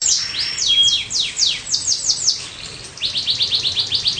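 Young canary singing: a run of quick falling notes, then a fast even trill of repeated short notes near the end.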